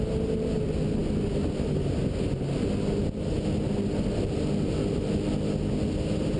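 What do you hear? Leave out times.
Sea-Doo GTX iS jet ski engine accelerating hard.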